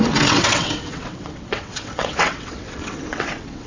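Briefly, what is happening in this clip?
Split apple wood knocking and clattering against the metal side firebox of a barrel charcoal grill as pieces are laid on the coals.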